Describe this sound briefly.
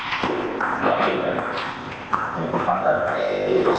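Table tennis ball clicking off the paddles and bouncing on the table in rallies, a run of sharp quick ticks.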